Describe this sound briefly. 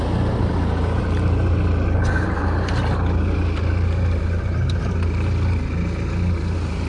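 A small boat's motor running steadily.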